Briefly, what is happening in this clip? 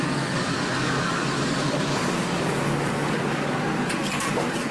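Steady background noise at a street food stall.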